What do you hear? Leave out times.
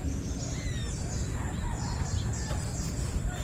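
Evening outdoor ambience: small birds chirping in runs of rapid, high, short notes.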